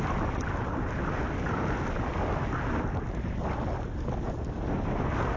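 Loud, steady wind buffeting on the microphone of a mountain bike speeding downhill, mixed with the rolling hiss of knobby Kenda K-Rad tyres on wet asphalt.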